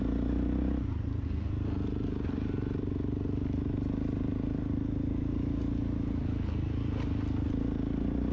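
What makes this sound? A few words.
engine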